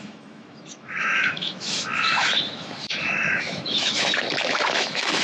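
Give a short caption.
A hooked fish thrashing and splashing at the surface of the lake as it is played to the bank and drawn into a landing net.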